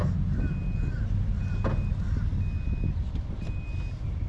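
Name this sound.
reversing alarm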